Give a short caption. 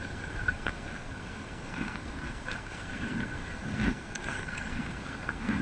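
Paddle strokes through open water from a stand-up paddle board: the blade dipping and pulling in an irregular rhythm, water splashing and lapping at the inflatable board, with occasional short clicks and a faint steady high-pitched hum.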